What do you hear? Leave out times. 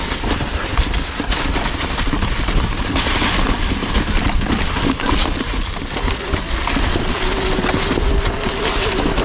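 Mountain bike riding over a rough dirt trail: a continuous rumble and rattle of tyres and frame over the ground, with wind buffeting the helmet-camera microphone.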